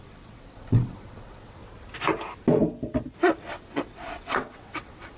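A kitchen knife cutting an eggplant on a wooden cutting board: a low knock about a second in, then a string of irregular sharp knife strikes and scrapes against the board.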